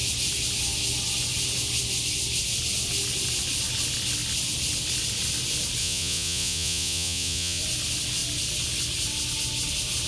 榕堤, Tamsui District 新北市 - Sitting next to the riverbank
Sitting next to the riverbank, Bird calls, Cicadas cry, Traffic Sound, There are fishing boats on the river
Zoom H2n MS+XY